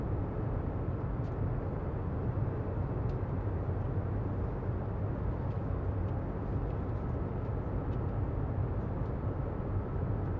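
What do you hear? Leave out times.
Airliner cabin noise in flight: a steady, even low rumble of engines and airflow, with a faint constant hum.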